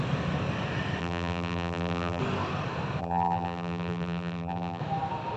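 Street traffic noise: a steady low hum of motorbike engines and road noise, with a few faint short higher-pitched sounds about halfway through and near the end.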